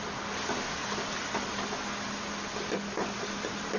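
Onion-tomato masala with ground spices sizzling in oil in a large aluminium pot while it is stirred with a metal slotted spoon. From about three seconds in the spoon clinks sharply against the pot a few times.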